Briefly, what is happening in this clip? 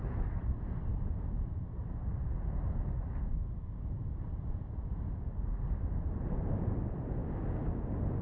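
Wind noise from the airflow of paraglider flight rushing over the camera's microphone: a loud, steady low rumble with small swells.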